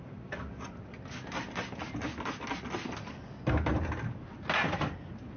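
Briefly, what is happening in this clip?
Kitchen items being handled and set down on a countertop: a string of sharp clicks and knocks.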